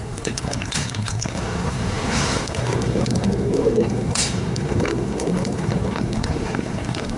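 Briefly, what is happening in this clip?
Wood campfire crackling, with many irregular sharp pops.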